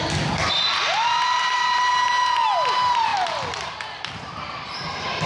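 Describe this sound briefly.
Volleyball being played in an echoing gym: ball hits and thuds over a constant murmur of spectators talking and calling out.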